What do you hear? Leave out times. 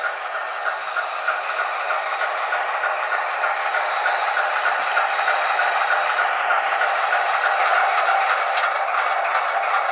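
O-gauge model train running on track behind an MTH Premier ALCO S-2 diesel switcher: a steady clatter and rumble.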